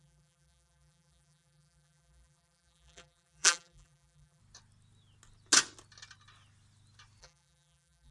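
A knife cutting into a power cable's plastic outer sheath: two loud sharp cracks about two seconds apart, with a few fainter clicks and scrapes around them.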